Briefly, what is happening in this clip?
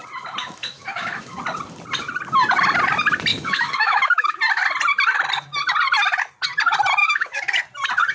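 Domestic turkeys gobbling over and over in a near-continuous chorus of rapid rattling calls.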